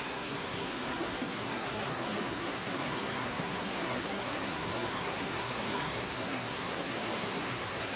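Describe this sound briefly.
Upper tier of the Tatzelwurm Waterfall pouring down a rock face into its gorge: a steady, unbroken rush of falling water.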